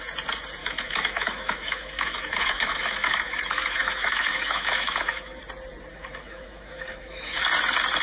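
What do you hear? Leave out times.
Stainless-steel lever-press juicer crushing pomegranate seeds.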